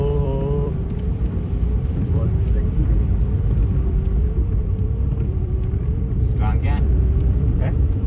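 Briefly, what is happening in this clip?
A car's engine and tyre rumble heard from inside the cabin while driving on a wet road, a steady low drone with a wavering hum over it.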